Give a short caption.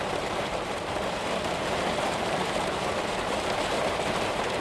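Heavy rain falling on leaves and trees, a steady, even hiss.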